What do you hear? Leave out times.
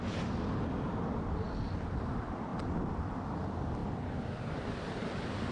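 Wind buffeting the microphone over the steady rush of a shallow creek running over rocks.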